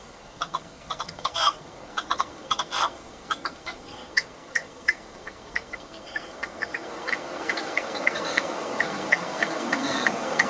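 Red-legged partridge decoy in its cage: irregular soft clicks, then a run of short, evenly spaced soft notes at about three a second, over a hiss that grows louder near the end.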